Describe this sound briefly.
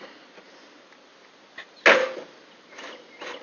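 Knocks and thumps of a laminated panel being handled and set against a jobsite table saw that is not running.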